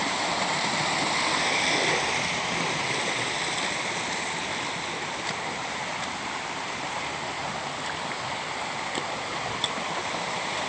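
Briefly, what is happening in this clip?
Shallow stream water running steadily down rock slabs and over small cascades.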